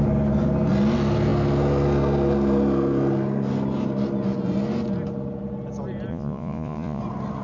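Drag cars' engines, a supercharged Dodge Challenger and an LS-swapped Pontiac Trans Am: held at steady high revs for about three and a half seconds during the Challenger's burnout, then dropping back to a lower, uneven running with a couple of short revs.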